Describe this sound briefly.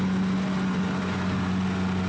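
Kubota DC70 rice combine harvester running steadily as it harvests, its diesel engine holding one constant pitch.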